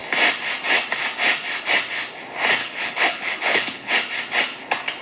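Fawn-breasted bowerbird mimicking a saw: rhythmic rasping sawing strokes, about two to three a second, copied from a construction site.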